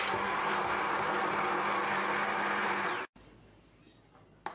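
Hand-held immersion blender running in a cup of thawed raspberries, sugar and water, pureeing them into sauce: a steady motor whine that cuts off suddenly about three seconds in. Near the end, a faint clink or two of a spoon against the bowl.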